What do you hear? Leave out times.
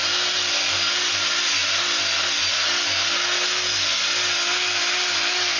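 Cordless angle grinder with a sanding disc running steadily while sanding wooden plank doors: a continuous motor whine over the sound of the disc rubbing on the wood.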